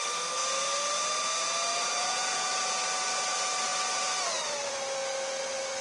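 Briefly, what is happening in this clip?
Dell 2.1 kW server power supply powered up with two clicks, its high-speed cooling fans spinning up to full speed with a loud rising whine and rush of air.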